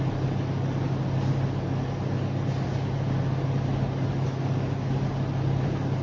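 Steady low mechanical hum of room background noise, a constant low drone with an even hiss above it.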